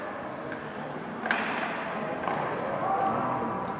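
Ice hockey rink ambience: a murmur of spectators and distant calls from the players, with a sharp clack of stick and puck about one and a half seconds in and a lighter one a second later.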